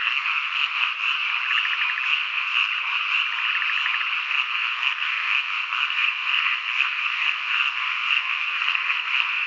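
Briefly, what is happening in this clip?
A dense chorus of many frogs calling at once, their croaks overlapping into a steady, unbroken din.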